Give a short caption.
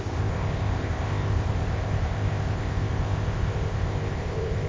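Turbocharged Mitsubishi Lancer race engine, tuned to well over 1000 hp, running steadily on a chassis dyno.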